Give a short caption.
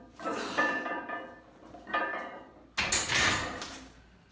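A man grunting and straining through the last squat rep.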